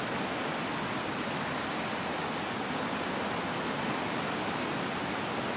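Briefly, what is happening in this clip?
Whitewater rapids rushing steadily: an even wash of water noise with no distinct splashes or strokes standing out.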